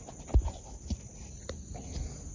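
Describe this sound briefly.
Steady high insect buzzing, as of crickets.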